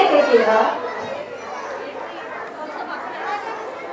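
A voice speaking briefly in the first second, then low background chatter of children and audience in a large hall.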